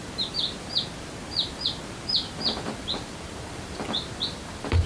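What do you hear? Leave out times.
Baby chicks, about three days old, peeping: a run of short, high, falling peeps in small clusters.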